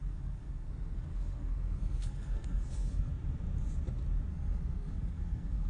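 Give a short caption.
Steady low rumble of road and engine noise inside a moving car's cabin.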